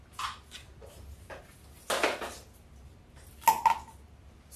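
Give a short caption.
Poly burlap deco mesh being handled and worked into a wreath board: a handful of separate brief rustles and sharp clicks.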